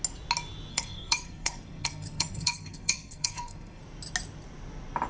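A spoon clinking again and again against a glass mixing bowl, in short irregular taps with a brief ring, as soaked sago pearls are scooped and mixed into mashed potato.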